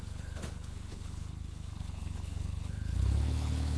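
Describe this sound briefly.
Suzuki Jimny's turbocharged three-cylinder engine idling through a Yoshimura aftermarket muffler.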